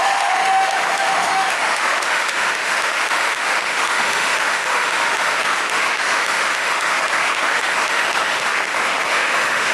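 Crowd applauding steadily around a boxing ring, dense clapping throughout, with a voice calling out briefly at the start.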